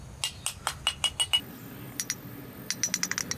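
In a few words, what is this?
trowel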